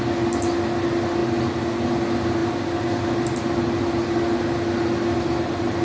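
Steady hum of running equipment, one constant mid-pitched tone over a low rumble, with three faint mouse clicks: about half a second in, a little past halfway, and near the end.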